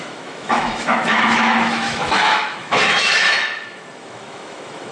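Metal clanking and rattling from tools and parts on a diesel engine block, in several sudden bursts over the first four seconds; the last and loudest comes about three seconds in.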